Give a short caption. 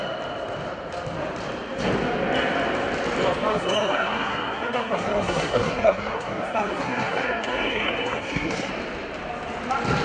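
Futsal match in an indoor sports hall: players' voices and shouts echoing, with the ball thudding off feet and the hard court now and then.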